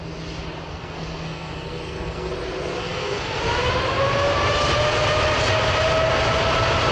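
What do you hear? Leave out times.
Boeing 787-8 Dreamliner's Rolls-Royce Trent 1000 engines spooling up to take-off power.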